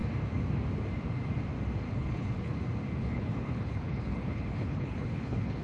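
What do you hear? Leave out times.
Steady rumble and rushing noise inside the passenger cabin of an N700A Shinkansen running at about 283 km/h, with a faint steady high whine above it.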